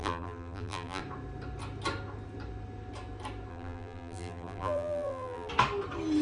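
Clicks and metallic knocks as a 1/8-inch steel mount plate is worked and bent further on a homemade press brake, irregularly spaced. Near the end comes a louder stretch with a whining tone that falls in pitch.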